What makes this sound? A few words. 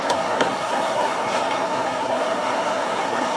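bench grinder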